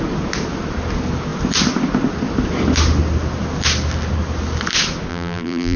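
Clear protective plastic film being peeled off a helmet visor, with a series of sharp crackles and snaps about once a second as it comes away and is handled.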